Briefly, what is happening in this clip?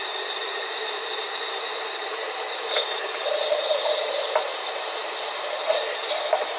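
Water running from a kitchen tap into the sink, a steady rushing hiss, with a few light knocks and clinks of things being handled in the sink.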